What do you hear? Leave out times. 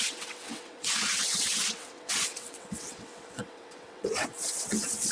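Large cardboard boxes being handled and slid about on a table: a string of short scraping rustles and knocks, with a faint steady hum underneath.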